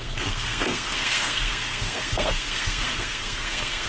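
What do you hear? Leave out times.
A steady hiss of background noise with a low hum, broken by a few short, light clicks and taps from the grilled banana being handled on a plastic plate.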